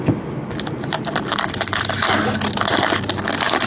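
Shiny wrapper of a Fleer Showcase hockey card pack being torn open and crinkled by hand: a dense run of crackling that starts about a second in and lasts until near the end.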